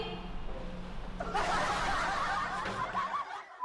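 Snickering laughter over a rushing noise that starts about one and a half seconds in. Just before the end a steady beep tone begins.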